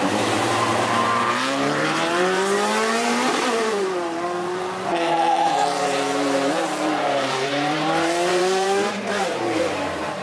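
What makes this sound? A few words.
race car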